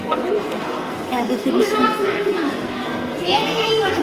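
Voices of several people talking, with overlapping chatter in the background.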